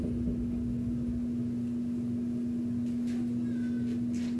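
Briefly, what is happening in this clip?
Steady loud drone of running pizzeria kitchen machinery, the conveyor oven and fans, with one strong unchanging hum tone and a few faint clicks.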